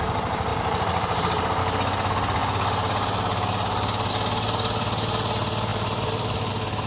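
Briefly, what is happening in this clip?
Engine of a wooden long-tail river boat, running steadily under way.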